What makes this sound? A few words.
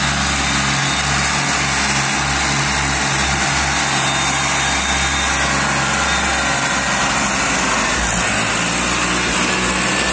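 tractor engine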